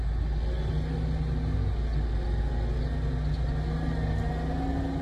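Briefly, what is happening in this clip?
Diesel engine of a Hyundai tracked excavator running steadily.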